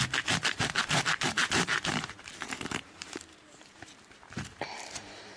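Paper and card album packaging handled by hand: a quick run of scratchy rustles, several a second, for about three seconds, then a few lighter clicks and rustles.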